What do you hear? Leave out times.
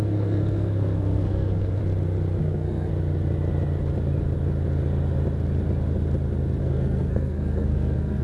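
Ducati motorcycle engine running under way.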